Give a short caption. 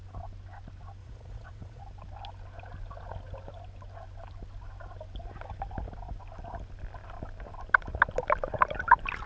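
Underwater swimming-pool sound heard through a submerged camera: a steady low hum with scattered sharp clicks and crackles.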